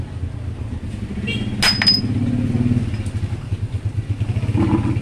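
A sharp metallic clank with a short high ring about two seconds in, and a smaller knock near five seconds, from work on a washing machine's spin-dryer basket and its steel shaft. Under them runs a steady low engine rumble.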